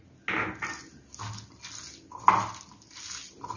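A hand squeezing and mixing shredded banana flower into a damp gram-flour and rice-flour batter in a glass bowl: irregular wet, crunchy squishes, about half a dozen strokes starting about half a second in.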